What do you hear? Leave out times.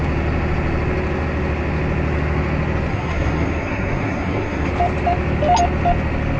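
Tractor engine running steadily, heard from inside the cab while pulling a grain drill through the field.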